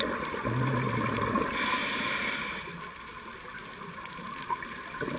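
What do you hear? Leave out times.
Scuba diver breathing through a regulator, about five breaths: each a short hiss alternating with a bubbly exhalation stream carrying a low wavering tone. The breathing is shaky from the diver shivering with cold.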